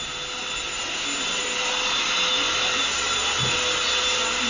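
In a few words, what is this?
vacuum cleaner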